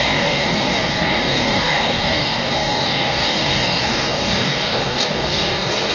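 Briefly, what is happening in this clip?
Four jet engines of an Airbus A380 at taxi power: a steady rumble with a high whine, growing slowly louder as the aircraft taxis closer.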